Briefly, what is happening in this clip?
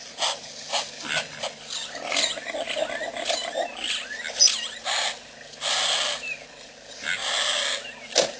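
An African elephant close to the microphone, making irregular short bursts of blowing and scraping noise with sharp knocks among them.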